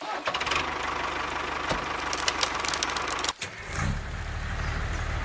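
Engine running steadily with clicks and rattles over it. It cuts out briefly a little past halfway, then resumes slightly louder.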